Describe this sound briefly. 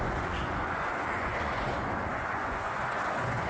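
Steady motorway traffic noise: the tyres and engines of cars and lorries passing at speed below a bridge, an even rush with no horn.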